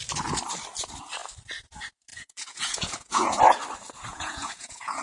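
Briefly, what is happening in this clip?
A large dog and a small dog play-fighting and chasing in snow: scuffling.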